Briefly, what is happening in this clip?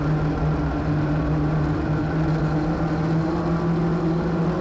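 Inside an INEX Legends car's cockpit.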